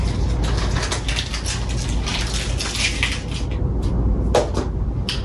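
Rustling and scraping of things being handled, with a couple of sharp clicks about four and a half seconds in.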